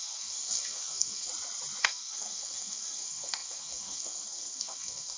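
Hot oil sizzling and bubbling steadily in a kadai as potato bafvada fry on a low flame, with a few faint pops.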